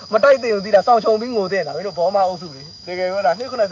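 A man talking into a handheld microphone, over a steady high-pitched insect drone.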